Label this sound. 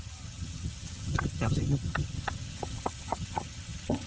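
frying food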